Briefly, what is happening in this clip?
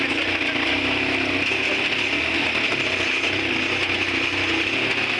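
Small motorcycle engine running steadily under way, its pitch holding level, with road and wind noise.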